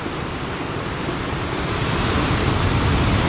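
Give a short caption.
Ocean surf washing and breaking, with wind on the microphone.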